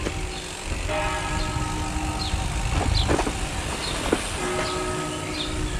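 Wind rumbling on the action camera's microphone while riding a bicycle down a village street, with a steady humming drone of several stacked tones and a few short falling chirps in the middle.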